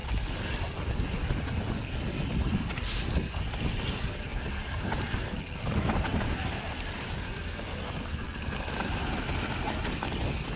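Wind rushing over the camera microphone as a mountain bike rolls down a loose dirt and rock trail, with the tyres crunching and the bike rattling and knocking over bumps.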